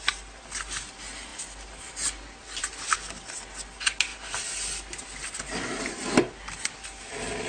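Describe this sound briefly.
A narrow paper strip being folded accordion-style and creased down by hand: irregular rustling, rubbing and sharp crinkling clicks of paper.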